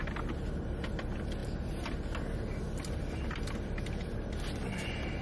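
Steady low hum of a car interior with the engine running, with a few light clicks and knocks over it.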